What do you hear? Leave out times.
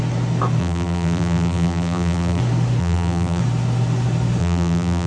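Kitchen exhaust fan running with a steady hum, switched on to clear smoke from toasting tortillas in oil.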